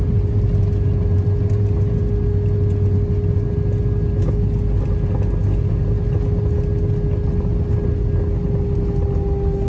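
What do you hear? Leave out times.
Inside the cabin of an Airbus A320-family jet rolling out on the runway after landing: a steady deep rumble from the wheels and engines.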